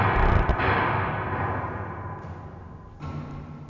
Fort Cautley - Fort Cautley, June 2012
Auckland, New Zealand, 12 June